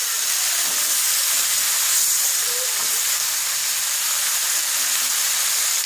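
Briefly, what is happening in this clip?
Bitter gourd and roasted pork sizzling steadily in a hot pan as they are stir-fried with a wooden spatula.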